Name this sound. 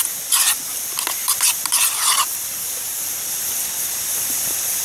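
rustling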